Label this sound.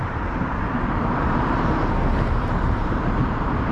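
traffic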